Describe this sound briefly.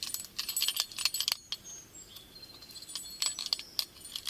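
Keys or metal gear on a walking police officer's belt jingling in short bursts with his steps, with small clicks between the bursts.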